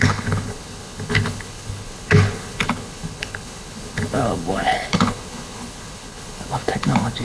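A few sharp clicks and taps from hands working a device on a lectern, picked up close by the lectern microphone, the loudest about two seconds in. Brief faint voice sounds come around the middle and near the end, over a low steady hum.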